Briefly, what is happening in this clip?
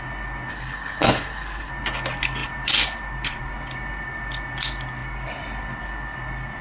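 Several irregular sharp clicks and taps from a Logitech MX Master mouse being handled and its buttons pressed.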